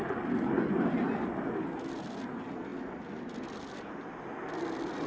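HAL Tejas fighter's single General Electric F404 turbofan heard during a steep climb: a steady rushing jet noise, mostly low in pitch, that swells about a second in, eases off, then builds again near the end.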